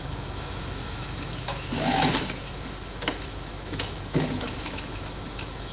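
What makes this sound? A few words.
sewing machine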